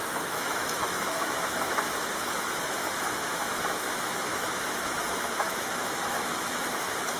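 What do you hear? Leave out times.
Steady heavy rain falling, a dense even hiss with scattered drop patters.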